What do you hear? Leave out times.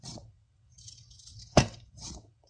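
Crunchy, crispy slime pressed and squished under fingertips, giving off sizzly crackles and irregular pops.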